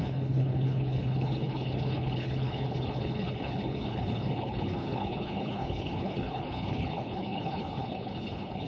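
Bus engine and road noise heard from inside the moving bus: a steady low engine hum over tyre rumble, the hum easing off about three seconds in.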